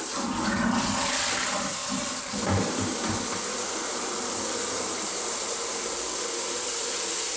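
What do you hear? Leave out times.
Tap water running into a basin as crab claw greens are washed.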